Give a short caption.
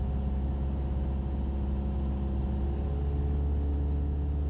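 Cessna 172SP's four-cylinder Lycoming engine and propeller droning steadily inside the cabin in flight.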